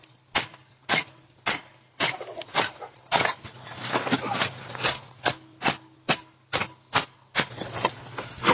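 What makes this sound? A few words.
metal knocking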